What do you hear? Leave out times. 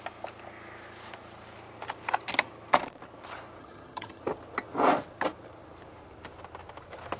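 Scattered clicks, knocks and rustles of handling in and around a car.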